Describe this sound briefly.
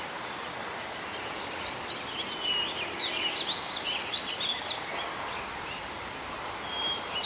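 Birds chirping and trilling on and off over steady outdoor background noise.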